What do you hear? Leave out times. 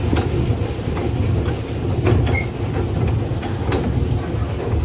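Swan paddle boat moving across the water: a steady low rumble with scattered clicks and rattles from its mechanism.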